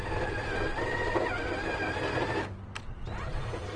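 A small handheld high-speed power tool whining as it cuts into the underside of a car hood to open up a hood-pin hole. Its pitch drops a little under load about one and a half seconds in, and it stops shortly before three seconds in, followed by a few short knocks.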